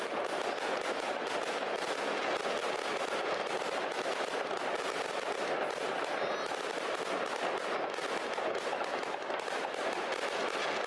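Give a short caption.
Fireworks display: aerial shells bursting in a dense, unbroken barrage of rapid bangs and crackling.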